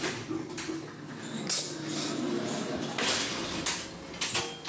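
Elevator car's sliding doors opening: a few sharp clunks from the door mechanism over a steady low hum.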